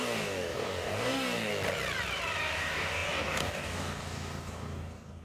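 Motorcycle engine revving: two quick blips of the throttle, then the revs fall away and it runs steadily with a pulsing beat before cutting off abruptly near the end.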